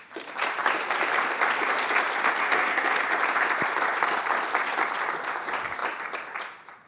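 Audience applauding at the end of a talk. The applause starts right away and dies away about six and a half seconds in.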